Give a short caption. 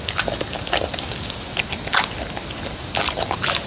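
A dog eating soft cubes of tofu and potato off a wooden board: scattered wet mouth smacks, licks and small chewing clicks.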